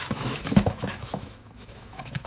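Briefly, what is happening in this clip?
Paper manuals and a plastic-wrapped cardboard tool box being handled, rustling and crinkling.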